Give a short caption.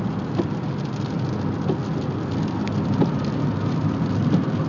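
Steady road noise heard from inside a moving car: tyres hissing on a wet road, with rain on the windshield and a few faint ticks.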